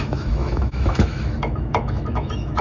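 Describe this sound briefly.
Scattered light metallic clicks and ticks as a valve core tool is fitted to a brass Schrader service port on a copper coil header and turned to tighten the valve core. A low steady hum runs underneath.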